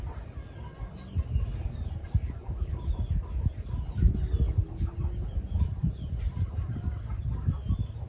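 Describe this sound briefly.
A Great Pyrenees dog making low, rough breathing and grumbling sounds close to the microphone.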